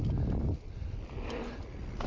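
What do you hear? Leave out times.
Mountain bike descending a dirt singletrack at speed: wind buffeting the microphone over a low tyre rumble, with frequent clicks and knocks from the bike rattling over bumps and roots.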